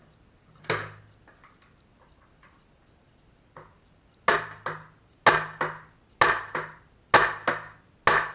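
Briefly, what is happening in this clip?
A few scattered knocks on wood.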